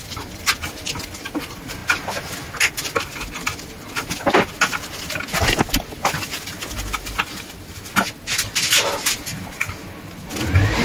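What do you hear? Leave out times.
Gloved hands handling electrical wires in a plastic electrical enclosure.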